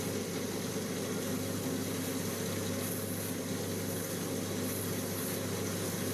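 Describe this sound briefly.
Shoe finishing machine's rotating brush wheel running steadily, with a freshly stained leather outsole held against it to buff off the excess stain.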